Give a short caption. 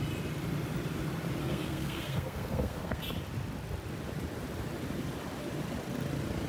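Honda motorcycle engine running while riding in city traffic, its pitch rising and falling as the rider speeds up and slows; the bike has a newly fitted chain and sprocket set. Other traffic runs close around it.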